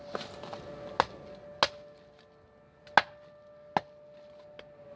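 Benchmade Bushcrafter fixed-blade knife chopping into a dead, knotty log: about six sharp whacks of the blade into the wood at uneven intervals, the loudest a little past halfway.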